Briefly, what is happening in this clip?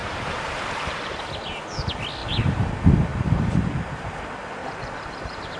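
Outdoor wind noise and handling on a camcorder microphone while walking, with irregular low thumps.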